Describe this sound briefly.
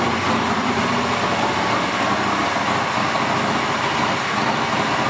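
2004 Victory Vegas motorcycle's V-twin engine idling steadily.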